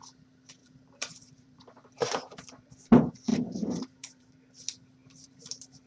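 Trading cards and card packs being handled on a tabletop: light clicks, taps and rustles, with a sharper knock about three seconds in, over a faint steady hum.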